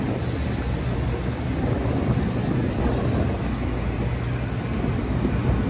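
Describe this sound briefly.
Downtown street traffic.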